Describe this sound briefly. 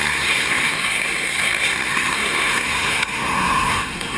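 Supermoto race motorcycles running hard in a pack, heard from on board.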